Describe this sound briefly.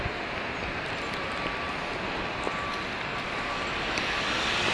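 City street traffic heard from a moving bicycle.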